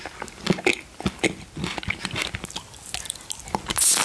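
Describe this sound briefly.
Close-miked eating sounds of mango quark dessert with coconut flakes.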